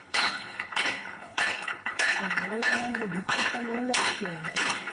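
Hand-held hammer striking the iron pipe and head of a hand pump, about eight evenly spaced blows, each a sharp metallic clank that rings briefly. The blows work the pump's fitting loose so it can be opened.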